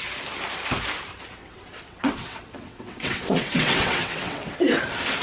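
Cardboard shipping box and plastic-wrapped packaging being handled as a boxed machine is pulled out, with rustling and several sharp thumps against the box. The thumps come about two, three and a half and five seconds in, and the last is the loudest.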